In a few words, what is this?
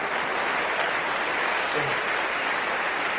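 audience applause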